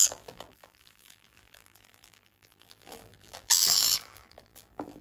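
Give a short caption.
Baby rainbow lorikeet chicks giving high-pitched begging calls while being spoon-fed formula.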